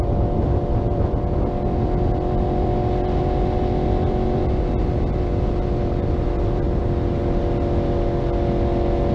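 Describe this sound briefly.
Yamaha R1's inline-four engine, fitted with a Graves aftermarket exhaust, running at a steady cruise, heard from on the bike over heavy wind rumble on the microphone.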